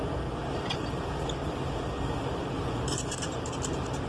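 Light metallic clicks and taps from the stainless-steel sieve stack and its clamping bar being fitted and tightened by hand on a sieve shaker: one click about a second in, a small cluster near the end, over a steady background noise.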